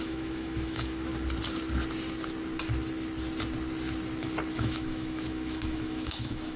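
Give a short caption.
A paper strip being folded back and forth into an accordion and creased down by fingers on a table: soft, scattered crinkles and taps. A faint steady hum runs underneath.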